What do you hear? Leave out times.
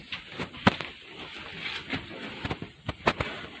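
Fabric car cover rustling and crinkling as it is dragged off a car, with irregular sharp crackles and snaps from the creased cloth.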